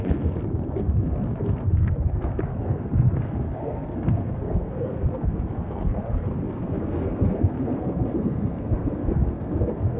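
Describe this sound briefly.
Steady wind rumble on the microphone of a camera riding in a moving vehicle, mixed with road noise.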